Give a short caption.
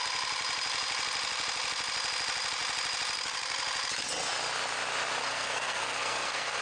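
Predator 4000 generator's single-cylinder engine running steadily on propane drawn from grill gas valves through hoses into the carburetor intake.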